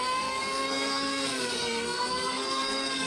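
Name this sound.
power planer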